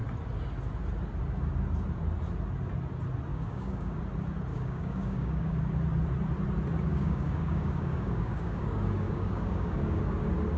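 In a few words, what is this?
traffic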